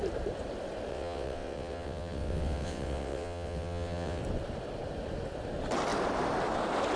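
Fast river water rushing at high flow from a full dam release, with wind rumbling on the microphone. About five and a half seconds in, the rushing hiss suddenly grows louder and brighter.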